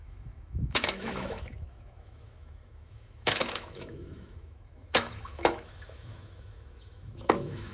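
A young crocodile snapping at a plastic bottle held at its snout: about five sharp snaps spread out, each with a brief splash or crackle as its jaws hit the bottle and the water.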